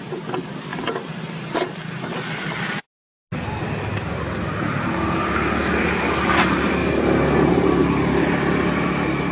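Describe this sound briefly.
A motor vehicle driving past.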